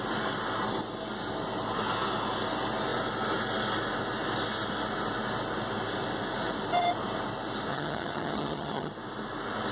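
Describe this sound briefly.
Steady engine noise during a Boeing 767-300F pushback, from the towbar tug and the aircraft, running unbroken with a faint steady whine above it.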